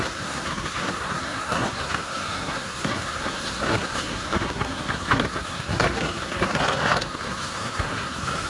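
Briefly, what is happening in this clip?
Motorcycle riding at road speed.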